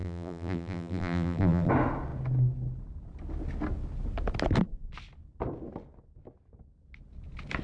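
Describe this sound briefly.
Hard plastic knocks, clicks and thunks from a USB mini fridge being handled.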